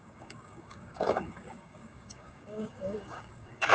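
Mostly quiet outdoor background with faint, distant voices and a few short rustling or handling knocks, the loudest just before the end; no engine is running.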